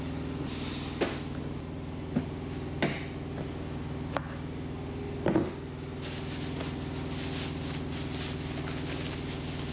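A plastic storage tote and its contents being handled: a few sharp knocks and clatters, then from about halfway on the crinkly rustle of a black plastic bag being pulled about. A steady low machine hum runs underneath.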